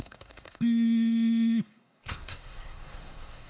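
Smartphone buzzing on vibrate for an incoming call: a steady buzz with a short rattle before it ends just after the start, and a second buzz lasts about a second. Then it stops, and faint room noise follows with a couple of light clicks.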